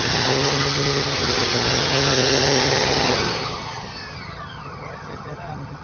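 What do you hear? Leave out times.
OFM GQuad 8 octacopter's eight electric motors and propellers whirring as it flies in close, a steady high whine over a drone whose pitch wavers up and down with throttle.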